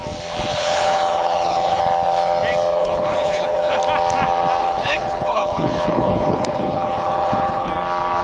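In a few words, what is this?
model aircraft engine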